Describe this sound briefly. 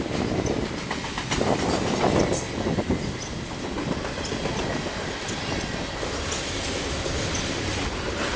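Freight train cars rolling past at speed.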